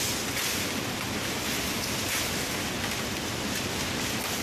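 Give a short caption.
Steady rushing of river water.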